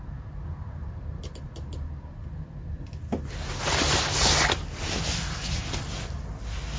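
Cat chewing salami: faint wet clicks from the mouth, with a louder burst of noise lasting about a second some four seconds in.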